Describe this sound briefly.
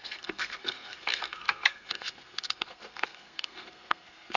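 Handling noise.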